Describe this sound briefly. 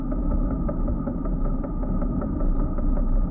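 Steady rumble of wind and road vibration on a bicycle-mounted action camera riding along a paved path, with a constant hum running through it.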